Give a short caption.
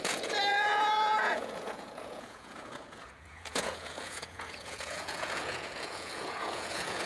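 Skateboard wheels rolling over stone paving.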